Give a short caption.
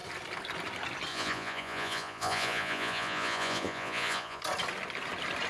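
Loud, steady sizzling hiss as water poured into a hot wok of snails boils up into steam, with sharp clinks scattered throughout as a slotted metal ladle stirs the snail shells against the wok.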